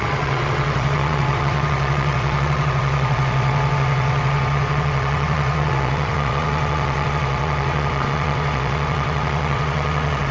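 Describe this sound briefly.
Scania G 82 M ladder truck's diesel engine running steadily while the aerial ladder is raised.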